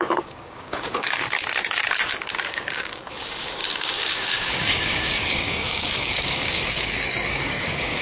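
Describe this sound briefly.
Aerosol spray paint can spraying onto chicken wire.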